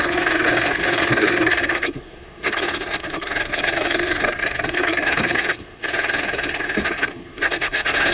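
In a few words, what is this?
marker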